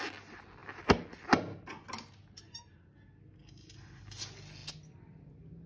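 Rubber balloons squeaking, with sharp clicks and crinkles, as slime-filled balloons are handled. The two loudest clicks come about a second in, and a short rustle follows near the end.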